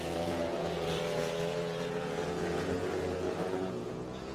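Speedway motorcycles, 500 cc single-cylinder methanol-burning engines, running hard as three bikes race around the dirt oval. Their engine notes climb and then fall away near the end.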